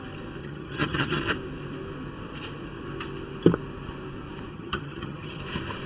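Steady low background hiss with a few faint clicks and rustles about half a second in, and one sharper click in the middle.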